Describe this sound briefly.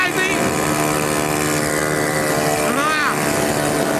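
Yamaha Factor 150's single-cylinder four-stroke engine running at steady high revs at highway speed near the bike's top speed. Short high chirps come and go over it.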